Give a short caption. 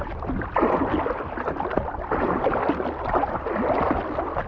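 Water splashing and sloshing around a belly boat's inflatable pontoons as swim fins kick at the surface, in an uneven run of short rushes.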